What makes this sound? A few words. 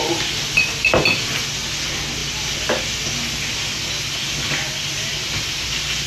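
fork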